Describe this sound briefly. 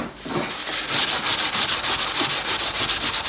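Steel face plate being hand-sanded with an abrasive sheet.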